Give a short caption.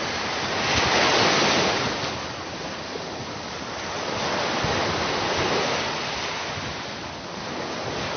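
Small surf breaking and washing up a sandy beach, a continuous rush of water that swells and fades as each wave breaks, with a few louder breakers.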